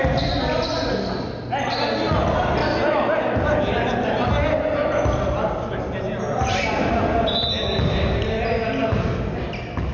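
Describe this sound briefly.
Basketball players' voices, untranscribed, carrying through an echoing gymnasium, with a basketball bouncing on the hardwood floor and a few sharp thuds and sneaker noises in between.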